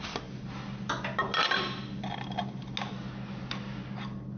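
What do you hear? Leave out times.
Light metallic clinks and scrapes as a stainless steel cover plate and hex screws are handled and set on a CNC mill's table.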